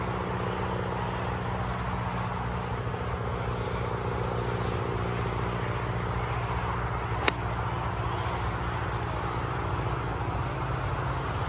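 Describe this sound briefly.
A golf ball struck off the tee with a 3-hybrid.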